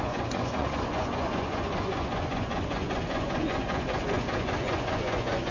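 Diesel engine of a historic canal tug running at low speed close by, a steady even beat.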